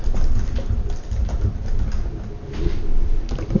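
Typing on a computer keyboard: a quick run of key clicks as a command is typed out.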